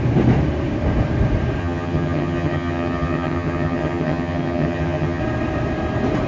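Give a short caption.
Hankyu 7000-series electric train running between stations, heard from inside the carriage: a steady rumble of wheels on rail under a faint motor whine that slowly drifts in pitch.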